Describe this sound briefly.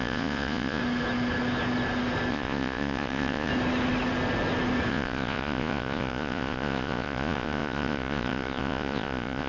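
The twin electric motors and propellers of a Dynam Skybus DC-3 radio-controlled model plane droning in flight, over a rushing hiss.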